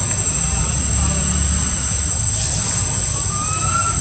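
Steady high-pitched drone of insects, with a faint short rising whistle about three and a half seconds in, the whistle-like coo a young long-tailed macaque gives when begging to nurse.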